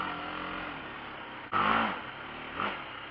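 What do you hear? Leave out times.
Adventure motorcycle engine running on a dirt track, its pitch rising and falling with the throttle, with several short, louder surges. Gravel and loose parts clatter beneath it.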